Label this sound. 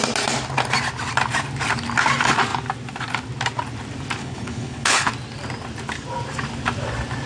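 plastic toy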